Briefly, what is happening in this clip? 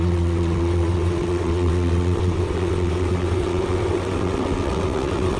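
Two-cylinder four-stroke 2017 Yamaha 20 hp outboard motor running under way.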